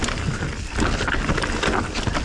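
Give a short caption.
Canyon Spectral 29 mountain bike riding fast down a dry dirt trail: tyres rolling over leaves and earth, with frequent short rattles and knocks from the bike over roots and bumps, and wind rumble on the chest-mounted camera.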